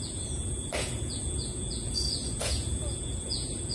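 Riverside insect drone, a steady high buzz, with a bird's repeated short falling chirps over it. Two sharp clicks, the louder about a second in and the other about two and a half seconds in.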